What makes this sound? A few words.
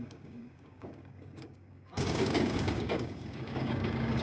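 tractor engine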